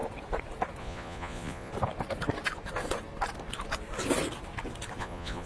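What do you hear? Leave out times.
A person eating braised sheep head meat close to a clip-on microphone: irregular wet chewing, lip smacks and sucking at meat and bones, with a few longer slurps, and the rustle of plastic gloves as the meat is torn apart.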